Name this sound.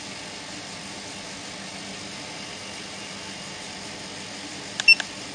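OBD2 scanner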